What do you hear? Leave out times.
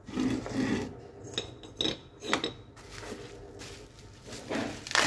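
Hard plastic parts being handled on a bench.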